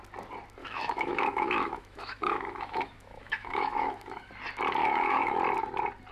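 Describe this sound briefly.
Two male koalas fighting.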